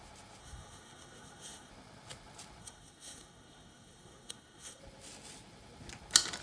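Fine-tooth plastic comb and long fingernails scratching and parting through thick dark hair in soft, irregular strokes, with one louder scrape near the end.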